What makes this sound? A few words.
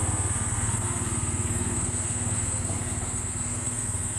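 engine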